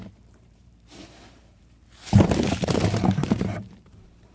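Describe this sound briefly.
Foam packing peanuts poured into a cardboard box over the camera, in three separate pours.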